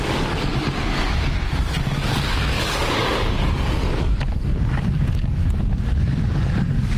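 Wind buffeting the camera microphone: a steady low rumble with hiss, broken by a few soft knocks as the camera is handled against clothing.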